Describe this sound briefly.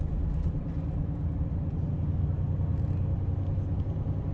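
City bus engine and road noise heard from inside the cabin while it drives.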